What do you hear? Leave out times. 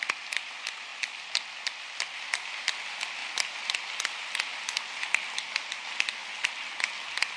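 Audience applauding: many hands clapping in a dense, steady patter.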